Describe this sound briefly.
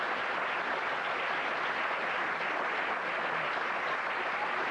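Studio audience applauding mid-scene after a joke: many hands clapping in a dense, even patter at a steady level.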